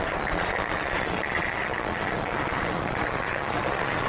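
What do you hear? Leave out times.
Night chorus of chirping animals: a dense, pulsing high trill that swells and fades, over a low steady hum.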